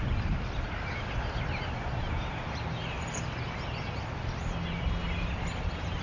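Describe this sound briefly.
A flock of American robins calling from the trees: many short, high chirps and squeaks scattered throughout, over steady outdoor background noise with a faint low hum.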